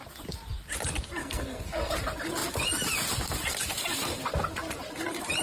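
Chickens clucking, with dry palm fronds rustling and crackling close by from about half a second in; a louder call near the end.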